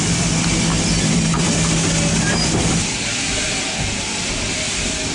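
A motor-driven machine running with a steady hum over a hiss; the hum cuts out about three seconds in while the hiss carries on.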